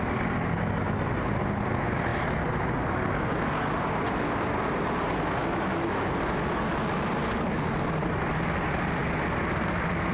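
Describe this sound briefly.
Road traffic heard from a moving vehicle: a steady loud rush of motorcycle and car engines, with engine pitch rising and falling.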